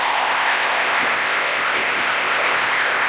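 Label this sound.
audience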